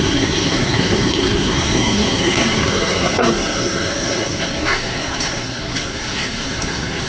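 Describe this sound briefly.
Palm-nut soup boiling hard in a clay pot over a gas burner: a steady bubbling hiss with occasional sharp pops.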